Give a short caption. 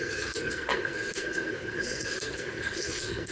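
Grooming shears snipping through a standard poodle's coat: quick, irregular light snips, a few of them louder, with no speech.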